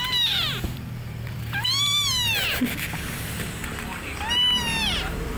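A one-month-old kitten meowing three times, high-pitched calls that rise and then fall in pitch, about two seconds apart. A sharp click comes right at the end.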